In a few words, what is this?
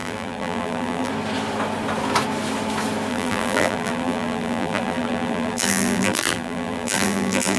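metal clanking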